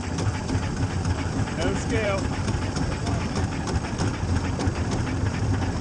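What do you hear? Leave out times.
Small race car's engine idling with a steady fast rattle while the car rolls slowly at low speed.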